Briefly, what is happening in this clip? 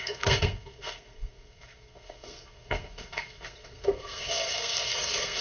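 A few knocks and clinks.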